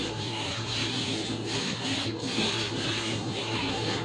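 A whiteboard eraser rubbed back and forth across a whiteboard, wiping it clean in steady strokes about two a second.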